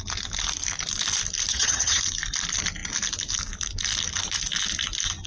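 Glossy plastic blind-bag wrapper crinkling and crackling in the hands as it is torn open and unwrapped to get at a small toy figure, a dense run of crackles throughout.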